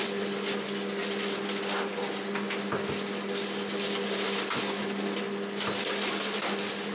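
A steady low hum, with scattered sharp clicks and knocks from a new two-slice toaster being handled and set up on a counter.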